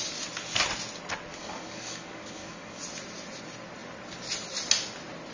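Paper notes being handled and a page turned: a few short rustles and brushes, a cluster about half a second in and two more near the end, over faint room hum.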